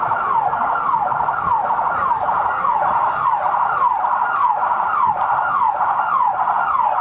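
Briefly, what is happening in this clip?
A vehicle siren on a fast yelp.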